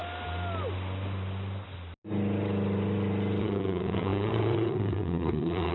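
UAZ-469 off-roader's engine running hard at high revs as it works through deep mud, with a steady note. A short whistle that rises and falls is heard near the start. The sound drops out for an instant about two seconds in, and the engine returns louder and closer.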